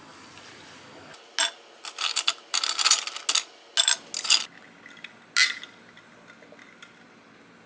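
Drinking glasses clinking and knocking against each other and on a wooden table: a quick run of sharp clinks and taps from about one and a half seconds in, ending with one ringing clink about five and a half seconds in.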